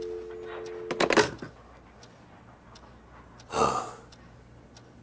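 A click, then a steady two-note telephone dial tone from the handset for about a second and a half, ending in a short rustling clatter. About two and a half seconds later a man sighs.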